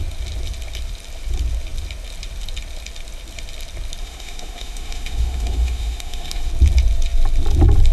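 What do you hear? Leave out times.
Underwater sound picked up through a camera's waterproof housing.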